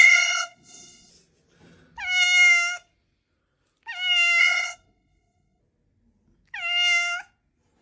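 Cat meowing four times, evenly spaced, each call a bit under a second long and holding a steady high pitch; a fifth meow begins at the very end.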